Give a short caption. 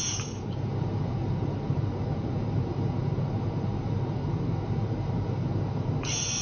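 Ultrasonic transducer driven in a beaker of water, giving off a steady electrical buzz made of several high tones over a low rumble.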